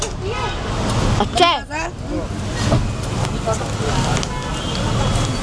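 Busy street ambience: a steady traffic rumble with scattered voices of people nearby. The loudest moment is a brief, loud, wavering voice about one and a half seconds in.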